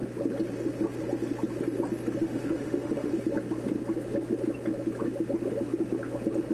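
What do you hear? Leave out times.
Steady churning and bubbling of aquarium water from the tank's filtration, with a constant low hum beneath it and scattered faint small ticks.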